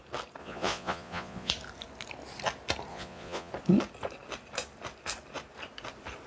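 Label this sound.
chewing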